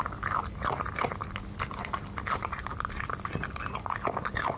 small dog eats pieces of cucumber and carrot
As I heared our doog eating the crunchy vegetables, I quick got my Zoom H4n to record it. The maybe some noise of a fly or traffic in the background, but the internal mics were very close to the food-bowl. I had some issue when I came very close as the dog tried to eat as fast as possible, so i prefered to lay the recorder on the ground and kept away with my arm so the eating could be more relaxed. But the dog gobbled anyway in a fast way. Enjoy the soundscape. Maybe use it for ASMR ;-)